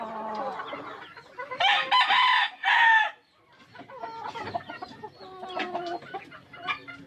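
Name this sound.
rooster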